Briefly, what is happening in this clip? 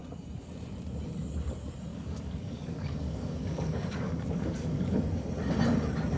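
Porter narrow-gauge steam locomotive and open passenger car rolling slowly past, getting steadily louder as they near.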